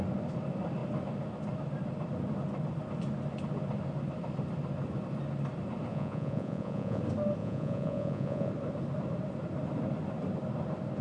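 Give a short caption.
JR West 221 series electric train with field-added excitation control running between stations, heard from inside the car: a steady rumble of wheels on rail with a low motor and gear hum.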